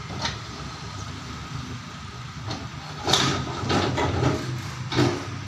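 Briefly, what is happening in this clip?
Dump truck engine running with its tipper bed raised while the load of fill rocks slides off the bed and clatters and thuds onto the pile.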